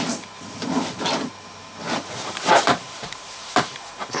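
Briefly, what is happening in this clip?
Scratching and rubbing on an armchair's fabric while a cat is teased, with sharp knocks.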